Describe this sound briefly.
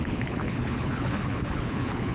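Footsteps on gravel, a scatter of light irregular crunches and clicks, over a steady low rumble.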